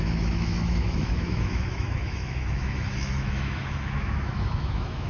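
Motor vehicle engine idling: a steady low hum and rumble that eases off slightly over the seconds.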